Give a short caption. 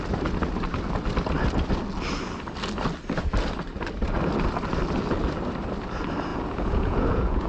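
Mountain bike riding down a dirt trail: a steady rumble of tyres and wind on the microphone, broken by several sharp knocks and rattles as the bike hits bumps.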